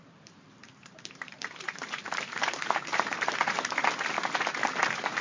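Audience applauding. A few scattered claps start about half a second in and swell into full applause within the next second or two.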